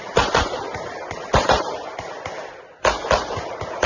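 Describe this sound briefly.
Pistol shots fired in quick pairs.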